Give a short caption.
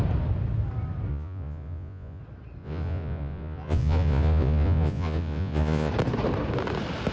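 Aerial fireworks display: repeated deep booms of shells bursting, each with a long rumbling tail, mixed with runs of rapid sharp crackling.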